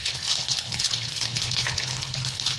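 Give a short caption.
Fried rice sizzling in a hot frying pan, a continuous fine crackle with many small pops, over a steady low hum.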